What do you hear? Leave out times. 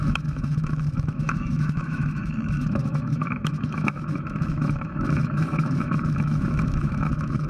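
Mountain bike riding a dirt forest trail, heard through a bike-mounted action camera: a loud, steady, muffled droning rumble of wind and trail noise that holds on without a break.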